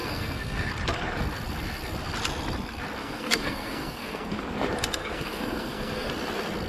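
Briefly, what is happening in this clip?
Mountain bike rolling along a dirt singletrack: steady tyre rumble and wind noise on the microphone, with scattered clicks and rattles from the bike.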